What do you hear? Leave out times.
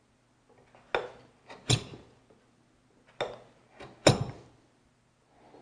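Marking knife drawn along the blade of a steel square, scoring a shoulder line into a wooden tenon: about seven short scratchy strokes, loosely in pairs with quiet between, each pass cutting the score line deeper.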